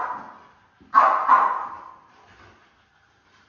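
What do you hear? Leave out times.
Bully-type dogs barking: about six loud barks, some in quick pairs, each ringing on in the hard-walled kennel room.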